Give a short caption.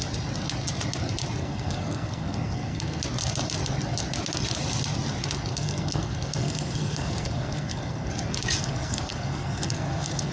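Open fire of dry grass and brush burning, with scattered sharp crackles and pops over a steady low hum.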